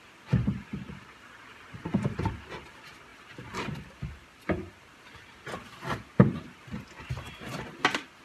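Wooden sides of an OSB hive box knocking and scraping together as the glued finger joints are fitted back together by hand: irregular knocks with gaps between them, the sharpest about six seconds in.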